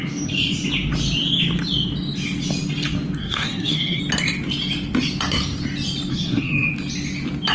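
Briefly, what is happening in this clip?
Small birds chirping busily and continuously, with scattered light clinks of cutlery on dishes and a faint steady hum underneath.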